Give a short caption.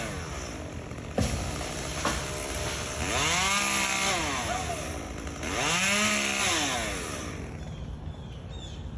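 Chainsaw running up in a tree.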